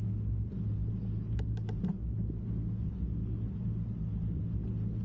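Motorcycle engine running steadily, a low drone, with a few light clicks about one and a half seconds in.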